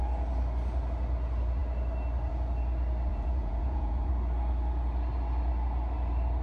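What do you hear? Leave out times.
Interior running noise of a MARTA rapid-transit rail car moving at speed: a steady, loud low rumble from the wheels and track, with a slightly wavering higher whine on top.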